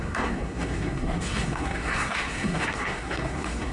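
Paper rustling and a few sharp clicks and knocks on a table, picked up by desk microphones over a steady low room hum.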